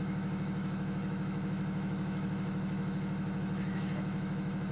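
Engine of an M113-type tracked armored mortar carrier idling steadily with an even, fast throb.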